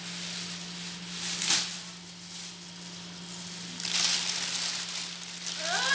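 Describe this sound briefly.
Plastic carrier bags rustling and crinkling as they are handled.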